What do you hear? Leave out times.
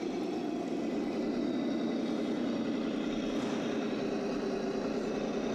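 Electric motor and gear drivetrain of a 1/10-scale Axial SCX10 II Jeep Cherokee RC crawler whirring steadily as it crawls through water and up a dirt mound, growing slightly louder.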